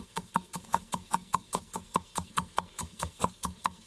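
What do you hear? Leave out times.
Cleaver blade knocking on a wooden chopping board, slicing peeled ginger root into thin strips with quick, even strokes.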